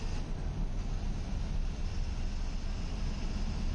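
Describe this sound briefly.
Ashok Leyland bus's diesel engine running steadily under way, heard loud from inside the driver's cab.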